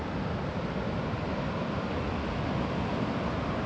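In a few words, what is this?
stream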